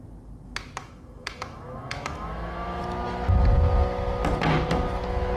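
Clicks at the controls of a mini evaporative air cooler fan, then its small fan motor spins up, rising in pitch and settling into a steady hum. Around the middle, a dull thump and a clatter as the plastic unit is handled and turned around.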